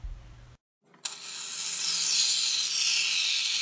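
A short stretch of hands working fluffy slime in a plastic tub, with a soft pop, cuts off. About a second in, a steady, loud hiss begins: shaving foam spraying from an aerosol can onto clear slime.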